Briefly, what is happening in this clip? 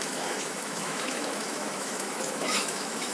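Chopped onion, garlic and green chillies sizzling steadily in hot mustard oil in a frying pan.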